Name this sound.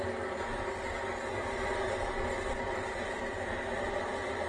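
gas torch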